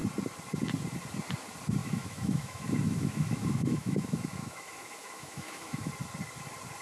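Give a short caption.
Outdoor background noise.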